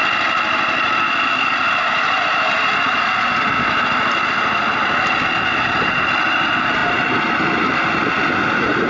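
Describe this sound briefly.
Single-cylinder diesel engine of a two-wheel walking tractor running steadily, pulling a loaded trailer through a muddy rice paddy.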